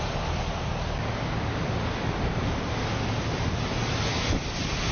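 Storm surf crashing against and spilling over a concrete seawall, a steady rushing roar with heavy wind buffeting the microphone. The noise grows hissier and a little louder about four seconds in.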